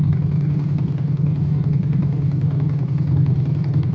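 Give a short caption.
2012 Harley-Davidson Dyna Fat Bob's air-cooled V-twin, breathing through aftermarket Akrapovic exhausts, idling steadily.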